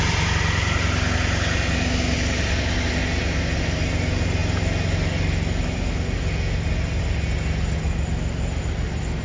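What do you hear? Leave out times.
Semi truck's diesel engine idling: a steady, even low rumble.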